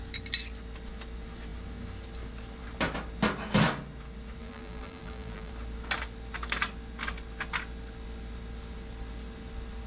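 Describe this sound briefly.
Light clicks and taps of copper refrigerant tubing and brass flare-nut fittings being handled by hand.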